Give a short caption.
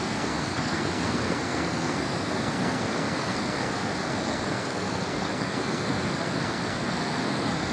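Waterfall: whitewater cascading over rock slabs, a loud, steady, even rush of water.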